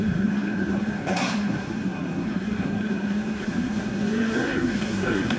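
Commercial gas wok burner running at high flame with a steady rush, with one sharp metal clink of the ladle against the wok about a second in.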